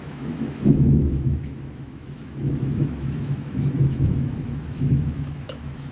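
A low rumble swells and fades in several surges. A light click or two comes from peppercorns being spooned out of a jar into a bowl.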